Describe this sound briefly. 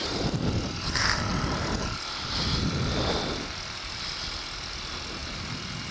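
2003 Suzuki DR-Z125 pit bike's single-cylinder four-stroke engine running while riding along, with wind buffeting the helmet microphone.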